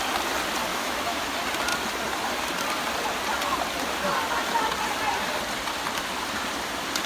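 Shallow river rushing steadily over rocks in a riffle.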